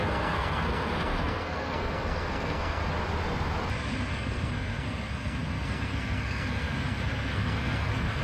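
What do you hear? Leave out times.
Kubota tractor engine running under load while the Claas Variant 465 RC round baler picks up and rolls hay into a bale.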